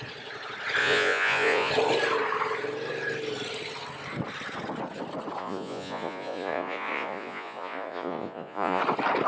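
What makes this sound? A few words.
motorcycle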